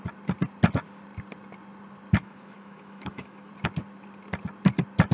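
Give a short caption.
Computer keyboard keys and mouse buttons clicking: a run of sharp, separate clicks, many in quick pairs.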